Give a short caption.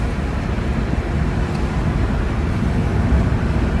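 Steady low road and engine rumble inside a moving car's cabin.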